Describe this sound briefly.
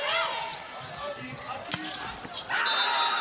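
Indoor volleyball rally: the ball is struck sharply a few times amid short squeaks of court shoes and crowd voices echoing in a large hall.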